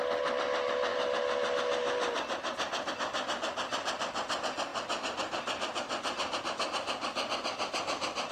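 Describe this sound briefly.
Milwaukee Road 261, a 4-8-4 Northern steam locomotive, blowing its steam whistle as it runs toward the listener.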